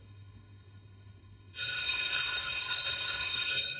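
An electric school bell rings for about two seconds and then cuts off. Before it there is near silence.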